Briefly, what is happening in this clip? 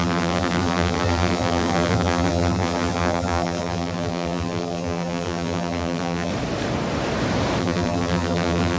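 Ocean surf breaking on a sandy beach at night.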